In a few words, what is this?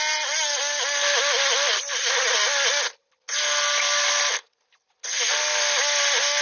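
reciprocating saw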